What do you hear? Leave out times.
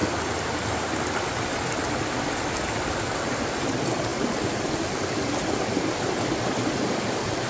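Shallow rocky stream running steadily over stones, with a few sharp knocks.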